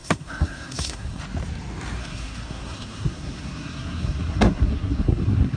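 A car door opening and getting out into heavy rain: a steady hiss of rain, several knocks, and a loud door slam about four and a half seconds in, followed by quick footsteps splashing on wet pavement.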